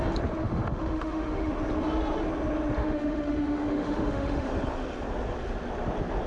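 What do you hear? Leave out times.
Electric bike's hub motor whining steadily as it rides.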